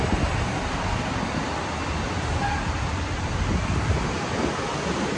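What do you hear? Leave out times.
Street traffic heard from the open top deck of a moving tour bus: a steady rumble with road noise.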